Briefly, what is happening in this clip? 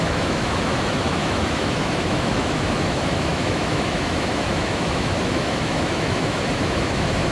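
Steady, even rush of fast-flowing river water from the Youghiogheny River.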